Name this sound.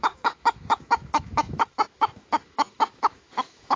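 chicken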